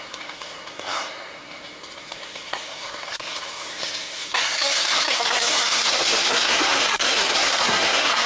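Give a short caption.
A tulip poplar falling.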